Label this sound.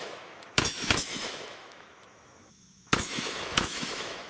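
pistol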